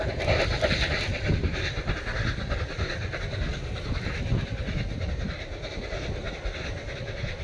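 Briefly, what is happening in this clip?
The Flying Scotsman, an LNER A3 steam locomotive, and its train of coaches crossing a viaduct, heard from a distance: a steady rumble and clatter of wheels on rails.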